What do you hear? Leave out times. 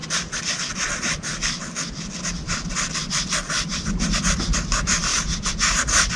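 Felt-tip marker scribbling rapidly on sketchbook paper: a faint, continuous run of quick scratchy strokes.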